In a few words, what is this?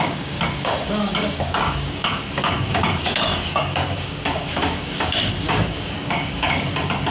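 meat cleaver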